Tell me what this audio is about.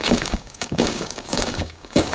Sound effects > Human sounds and actions
Warlking on dry bark crunch (woody gravel) XY 3
Subject : Hand held recording of me walking on some tree bark and dusty ground in a barn where we keep the wood. Date YMD : 2025 04 22 Location : Gergueil Indoor, inside a barn where we keep the wood. Hardware : Tascam FR-AV2 Rode NT5 XY mode. Weather : Processing : Trimmed and Normalized in Audacity.
Tascam, NT5, step, bark, woody-gravel, wood, Walking, indoors, foot, FR-AV2, Rode, barn, foot-steps, footsteps, XY, woody, walk